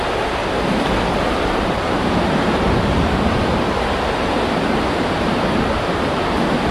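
Steady rushing of a shallow river flowing over stones and past bridge piers, with some wind on the microphone.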